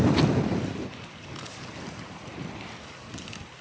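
Wind buffeting the microphone, loud for about the first second, then dropping to a quieter, uneven blowing.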